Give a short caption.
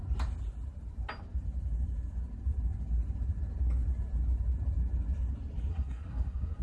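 A steady low background rumble.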